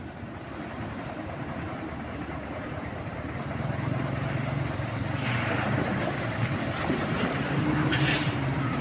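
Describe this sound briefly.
Outdoor roadside vehicle noise.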